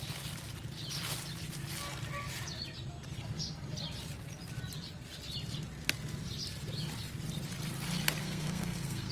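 Red leaf lettuce leaves rustling as they are picked by hand, with faint short bird chirps scattered through and a steady low hum underneath. A couple of sharp small clicks stand out.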